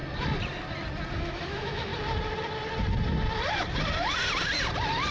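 Axial SCX-6 Honcho RC crawler's electric motor and geared drivetrain whining steadily as it crawls up rock, the pitch rising and dipping with throttle about three and a half seconds in and again at the end, over a low rumble of the tyres working the rock.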